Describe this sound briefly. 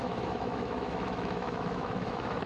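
Air Force military helicopter hovering low over the river, its rotor and turbine running steadily.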